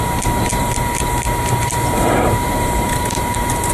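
Light, sharp clicks, about four a second for two seconds and a few more near the end: the tip of a weathering pencil tapping on the plastic wheel hubs of a small scale-model truck.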